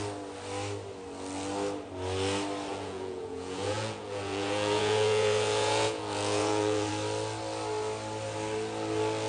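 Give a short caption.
Supercharged 6.2-litre Hemi V8 of a modified Dodge Challenger Hellcat held at high revs through a burnout, the rear tyres spinning on wet pavement. The revs sag briefly a few times and climb straight back.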